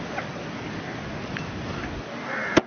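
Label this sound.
crow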